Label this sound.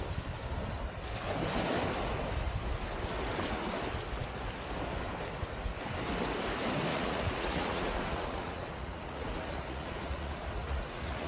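ocean waves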